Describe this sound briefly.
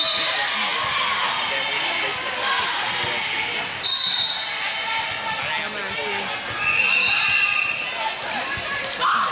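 Volleyball being played in a gym: the ball being struck and thumping on arms and floor again and again, with several short high-pitched squeaks, under constant chatter and calls from players and spectators, echoing in the hall.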